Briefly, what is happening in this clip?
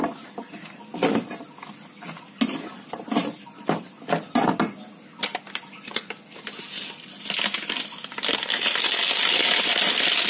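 A plastic rice paddle stirring rice and diced vegetables in a rice cooker's inner pot, with many short sharp taps and scrapes against the pot.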